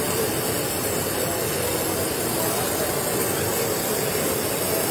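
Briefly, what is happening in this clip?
Robotic STT short-circuit MIG welding arc laying the root pass on a steel pipe: a click as the arc strikes.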